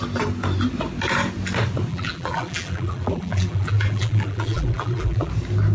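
Close-up eating sounds: chopsticks and a fork clicking and scraping against a pot of pasta, with slurping of noodles in between.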